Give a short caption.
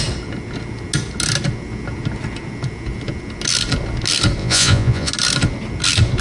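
Valve spring compressor being cranked tight over a valve spring on an LS cylinder head: a few scattered clicks.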